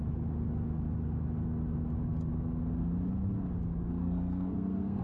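BMW Z4 Clubsport engine heard from inside the cabin, pulling under power with its pitch slowly rising as the car accelerates. The pitch drops suddenly near the end, at a gear change.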